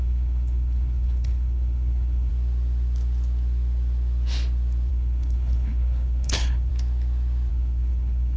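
Steady low electrical hum with a few faint, scattered clicks from someone working a computer, the loudest about six and a half seconds in.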